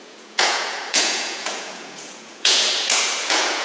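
Sharp smacks of pencak silat strikes and blocks landing between two sparring fighters: two loud cracks, a couple of softer ones, then three more in quick succession. Each one echoes off the hard tiled walls and floor.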